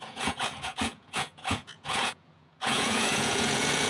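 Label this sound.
binding machine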